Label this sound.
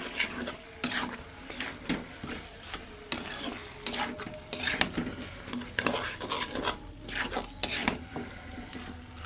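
frying pan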